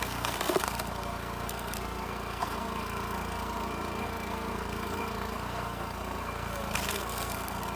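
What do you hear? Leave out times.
Timberwolf TW-5 log splitter running.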